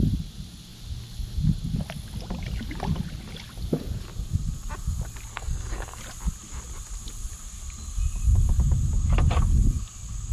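Kayak paddling through duckweed-covered water: repeated paddle strokes with splashing and drips, scattered clicks and knocks, and a low uneven rumble. The strokes are heaviest about eight and a half seconds in.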